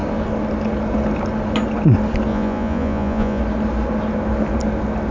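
A man's short, falling 'mm' of approval about two seconds in, over a steady low background hum.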